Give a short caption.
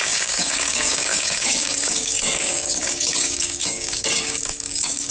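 Curry leaves sizzling and crackling in hot oil in an aluminium kadai, with a metal spatula scraping and tapping the pan as they are stirred.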